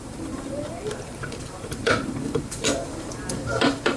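A few sharp, irregular metal clicks as a hex key tightens the retaining screw of a small lead screw gear on the end of a mini lathe's lead screw, and the gear is handled on the shaft. Most of the clicks fall in the second half.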